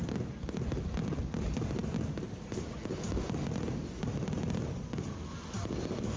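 Aerial fireworks display: shells bursting in quick succession, a dense run of bangs and crackles over a deep rumble.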